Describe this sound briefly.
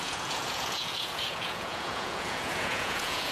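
Jet engines of a Boeing 787-9 Dreamliner heard from a distance as the airliner moves along the runway.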